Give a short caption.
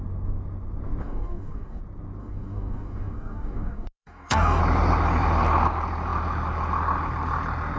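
Cummins ISC diesel engine of a 2002 Blue Bird CS city bus running.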